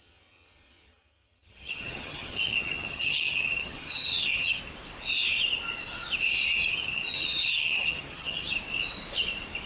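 Small birds chirping: many short, high calls in quick succession over a faint outdoor hiss, starting about one and a half seconds in after near silence.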